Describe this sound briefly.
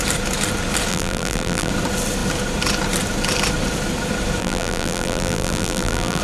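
Steady engine hum with a constant high whine, typical of a jet aircraft idling on an airport apron, under low indistinct voices and a few short clicks.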